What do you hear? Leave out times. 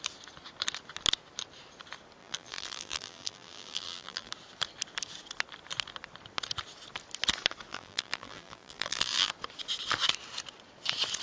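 Irregular crackling and crinkling with many sharp clicks, like plastic or packing material being handled.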